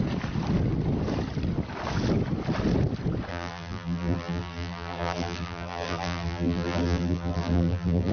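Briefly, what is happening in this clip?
Heavy wind buffeting the microphone, with water splashing from people wading through shallow sea water beside an outrigger boat.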